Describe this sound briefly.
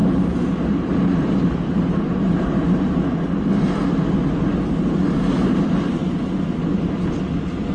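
Interior of a Seoul Line 3 subway car running through a tunnel: a steady rumble of wheels on rail and car noise.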